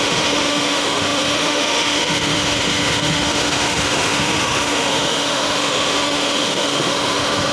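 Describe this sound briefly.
Hamilton Beach electric hand mixer running steadily, its beaters churning through mashed sweet potato pie filling.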